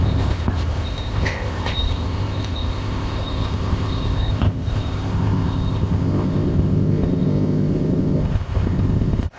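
Steady road-traffic and engine rumble heard from inside a parked car, with a sharp click as the car door is opened at the start and another knock about four and a half seconds in. The sound drops out for an instant near the end.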